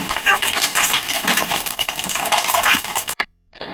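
X-Acto craft knife cutting through the thin plastic of a two-liter soda bottle: a rapid, irregular run of crackling clicks with a few short squeaks as the blade works around the bottle. It stops abruptly near the end.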